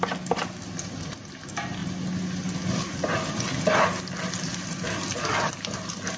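Diced onion sizzling in hot oil in a nonstick pan, being sautéed to brown lightly, with a spatula scraping and stirring it every second or so.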